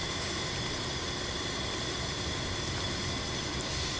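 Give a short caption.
Room heater running with a steady hiss and a faint whine.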